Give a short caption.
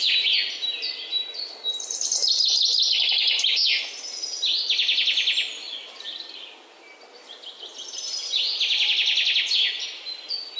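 Hot oil sizzling and crackling around chicken pakoras deep-frying in a kadai.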